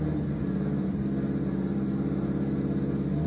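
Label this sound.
car engine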